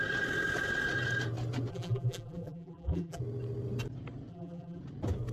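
Espresso bar equipment at work while an iced Americano is made: a high whirring burst of about a second and a half, like a coffee grinder, then an espresso machine's pump humming low and steady in spells that stop and restart. Two sharp knocks, the second the loudest, come about two and a half and five seconds in.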